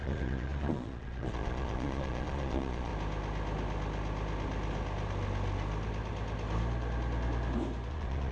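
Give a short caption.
Truck engine idling steadily.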